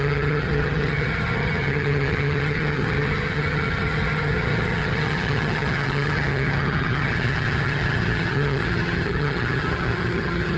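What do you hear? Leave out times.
2012 Kawasaki ZX-6R inline-four running through its M4 Tech 1 slip-on exhaust while riding: the engine note climbs slowly and eases back several times.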